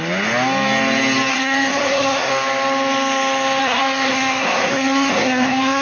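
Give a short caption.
2012 Polaris Pro-RMK 800 snowmobile's two-stroke twin engine revving as the sled spins a donut in deep powder snow.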